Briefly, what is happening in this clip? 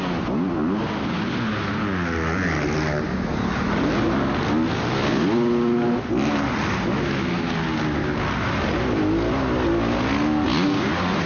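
Dirt bike engine revving, its pitch rising and falling over and over as the rider works the throttle and gears around the track, with other bikes' engines mixed in.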